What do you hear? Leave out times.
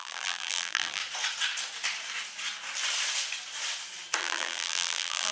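Thin plastic water bottle crinkling and crackling as rolled paper banknotes are pulled out through a cut in its side, the notes rustling against the plastic.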